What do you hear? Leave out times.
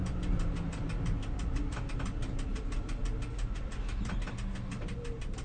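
Tram running along street track, heard from the driver's cab: a steady low rumble of wheels on rails and the traction motors.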